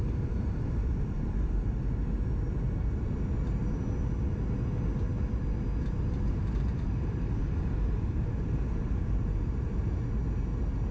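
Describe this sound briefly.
Steady cabin noise of a Boeing 737-900ER on approach, heard from a window seat: a deep, even rumble of airflow and its CFM56-7B turbofan engines, with a faint steady hum tone above it.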